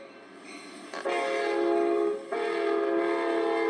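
Train horn blowing its chord of several steady tones as the train passes, with a break near the start. The tones shift abruptly about two and a half seconds in: the Doppler drop in pitch as the train goes by.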